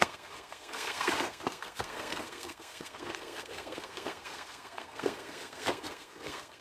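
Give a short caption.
Irregular scuffs, scrapes and clicks of hiking boots and hands on sandstone, with backpack gear rustling, as a hiker climbs a rock ledge.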